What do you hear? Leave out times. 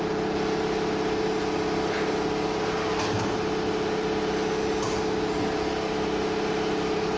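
2018 Doosan Puma 2600 CNC lathe running with a steady hum at an even level, with a few short clicks as the tool turret indexes.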